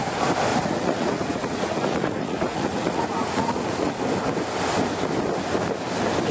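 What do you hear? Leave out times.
Wind buffeting the microphone on an open boat deck at sea: a steady rushing noise over the wash of the water.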